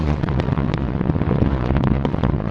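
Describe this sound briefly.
Aerial fireworks going off in a continuous barrage: many sharp cracks and bangs, one after another, over a steady low rumble of bursts.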